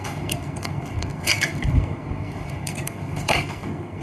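A raw egg's shell being pulled apart by hand over a ceramic bowl: a few small, sharp shell clicks and crackles, with the loudest click about three and a half seconds in.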